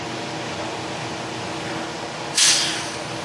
Sound effects > Vehicles
VEHCnst Street Construction Cement Mixer Truck Air Brake Usi Pro AB RambleRecordings 003
This is the sound of a cement mixer's after parking to pour cement for street repair. I've included some ambience from the construction area. At #0:06 you can hear one of the workers mention something to the driver. This was recorded in downtown Kansas City, Missouri in early September around 13:00h. This was recorded on a Sony PCM A-10. My mics are a pair of Uši Pros, mounted on a stereo bar in an AB configuration on a small tripod. The mics were placed in an open window facing the street where some road construction was happening. The audio was lightly processed in Logic Pro, The weather was in the low 20s celsius, dry, and clear.
air-brake, construction, cement, vehicle, concrete, site, air, construction-site, cement-mixer, hiss